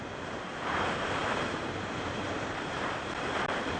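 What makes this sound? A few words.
wind noise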